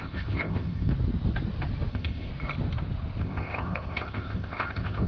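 Packaged meals being rummaged through and handled, making a run of small clicks and rattles, over a steady low rumble.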